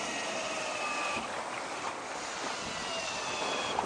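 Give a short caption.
Pelagic tiller autopilot's electric ram motor whining in several short spells as it pushes and pulls the tiller, each whine sliding slightly down in pitch. A steady rush of wind and water runs underneath.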